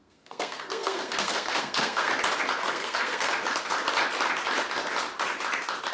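Audience applauding, a dense patter of many separate hand claps starting about half a second in.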